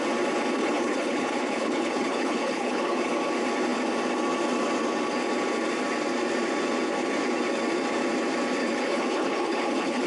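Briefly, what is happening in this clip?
Small power-tool motor running steadily with a whine, driving the cutter that carves the ornamental rose engine pattern into a wooden disc.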